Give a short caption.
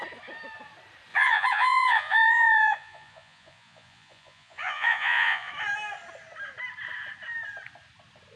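Gamefowl roosters crowing.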